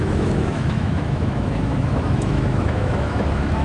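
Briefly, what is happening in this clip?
Street traffic running steadily close by, a continuous low engine hum, with indistinct voices of people around.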